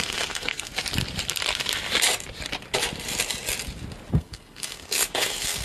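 Plastic bags and postal packaging crinkling and rustling as they are handled, in irregular bursts, loudest about one and a half seconds in and again around four and a half seconds in.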